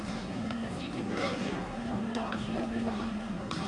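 Noodles being slurped and eaten fast, with a spoon and chopsticks clicking and scraping against ceramic bowls, over a steady low hum.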